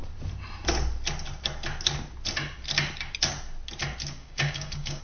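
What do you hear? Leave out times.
LMR Econoshift short-throw shifter being worked through the gears of a T-5 five-speed manual transmission, giving an irregular string of metallic clicks and clunks as the lever moves through the gates.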